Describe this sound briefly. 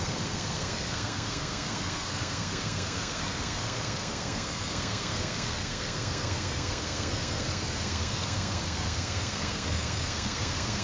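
Waterfall pouring into a cave pool: a loud, steady rush of falling water.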